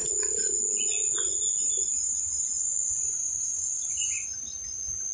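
Insects chirring in one steady, continuous high-pitched drone, with a few short faint chirps over it.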